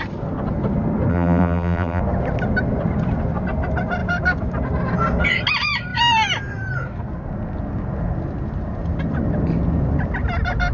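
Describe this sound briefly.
Mille Fleur d'Uccle bantam chickens clucking, with a bantam rooster crowing several times over a steady low rumble.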